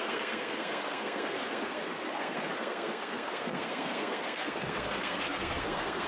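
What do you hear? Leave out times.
Shallow stream rushing over stones close by, a steady water noise.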